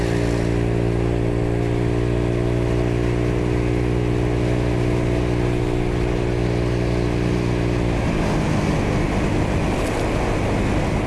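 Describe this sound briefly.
A CVT scooter's single-cylinder engine through an aftermarket DSM exhaust, pulling under throttle and holding steady revs.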